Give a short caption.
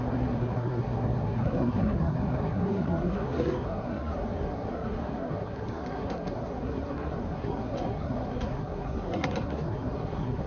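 City bus under way, heard from inside the cabin: steady engine hum over road and tyre rumble.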